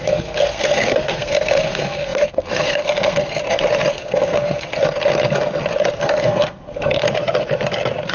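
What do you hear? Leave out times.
Electric meat grinder running with a steady motor hum while its auger crushes hard lollipops, a dense crunching and crackling of breaking candy. The sound drops out briefly several times.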